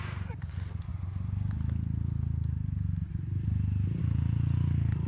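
Dirt bike engine idling steadily at a low pitch, with a few faint ticks and clatters.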